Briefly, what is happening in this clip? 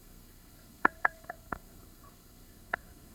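Raindrops striking a waterproof action-camera housing: irregular sharp plinks, each with a brief ringing tone, some coming in quick clusters, over a faint steady low background.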